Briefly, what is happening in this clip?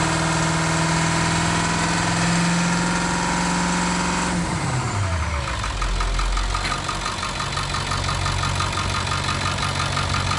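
2001 International T444E 7.3 L V8 turbodiesel running.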